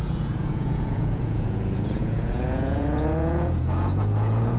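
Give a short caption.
Nissan 300ZX's V6 engine heard from inside its cabin, pulling away and accelerating.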